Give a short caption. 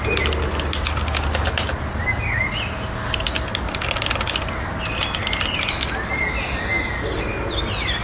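Birds chirping over a steady low outdoor rumble, with four short runs of rapid tapping on a phone's keyboard.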